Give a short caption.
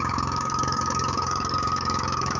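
Engine of a small outrigger fishing boat running steadily underway, with wind and water rushing past.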